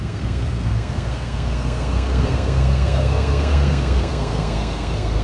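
Passing road traffic: a motor vehicle's low engine rumble and road noise swelling to a peak two and a half to three and a half seconds in, then easing off.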